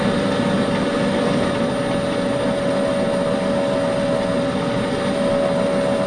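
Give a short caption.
Bridgeport milling machine's spindle running while a long drill bit feeds down into a metal bar held in the vise, drilling a hole.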